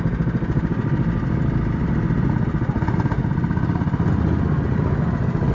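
Small engine of a zebra-striped ride-on safari car idling steadily, heard up close from its driver's seat.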